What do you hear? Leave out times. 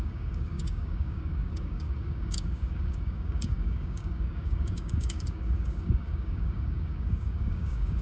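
.380 ACP cartridges clicking one by one into a Bersa Thunder 380's magazine as it is loaded by hand, over a steady low rumble.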